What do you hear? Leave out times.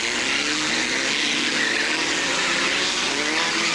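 Formula Ford 1600 racing cars' Ford Kent four-cylinder engines running hard on the track. The engine notes rise and fall in pitch under a steady wash of engine and tyre noise.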